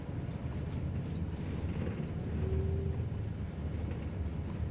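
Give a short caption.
Steady low rumble of a moving coach bus, its engine and road noise heard from inside the cabin.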